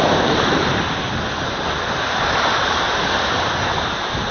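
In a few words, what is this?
ocean waves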